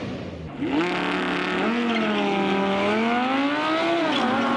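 Lamborghini Huracán LP610-4's V10 engine held at high revs on launch control, a loud steady engine note that wavers slightly and dips in pitch about four seconds in. For the first second, the tail of crackling pops from an RB26-powered Nissan Skyline R32 bouncing off a 2-step rev limiter.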